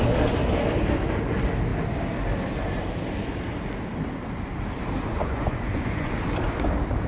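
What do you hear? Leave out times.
Road traffic: a vehicle passing on the road.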